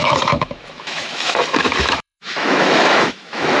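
A tin of tuna being opened: a run of sharp clicks and cracks in the first two seconds, then, after an abrupt break, about a second of steady hiss.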